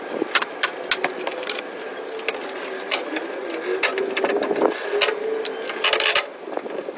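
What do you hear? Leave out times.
Light metallic clinking and rattling of bolts, washers and hand tools while casters are fastened to the underside of a steel tool chest.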